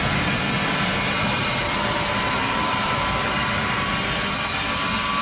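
Portable horizontal band sawmill running steadily, its motor and band blade making a continuous mechanical noise with a thin steady whine.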